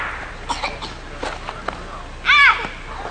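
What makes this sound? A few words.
children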